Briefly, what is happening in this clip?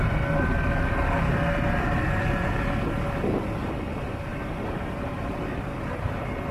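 Motorbike riding through city traffic: its engine running steadily under road and wind noise, with a steady hum and the sound of surrounding cars.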